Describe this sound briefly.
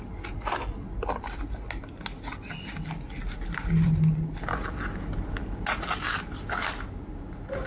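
Hands unboxing a small cardboard blind box: the cardboard tearing and flaps opening, a clear plastic bag crinkling and a paper leaflet rustling. Scattered sharp clicks and rustles.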